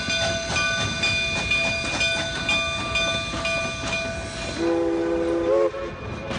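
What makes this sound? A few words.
steam train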